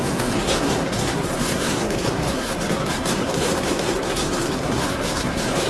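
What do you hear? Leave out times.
Continuous crinkling of a foil blind-box bag being squeezed and handled while the small figure inside is felt through it.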